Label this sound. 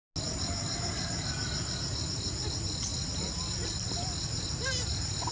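insects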